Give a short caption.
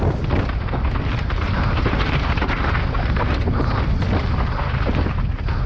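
Wind buffeting the microphone over a downhill mountain bike descending a rocky gravel track at speed: tyres rumbling on loose stones and the bike clattering over rocks and drops.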